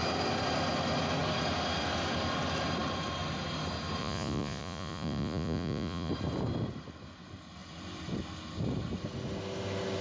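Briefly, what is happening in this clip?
Farm tractor diesel engines running steadily under load while driving grass mowers.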